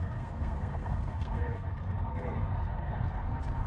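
Steady low rumble of a Mercedes-Benz car driving, heard from inside the cabin. Faint voices from a football broadcast on the radio sound during a gap in the commentary.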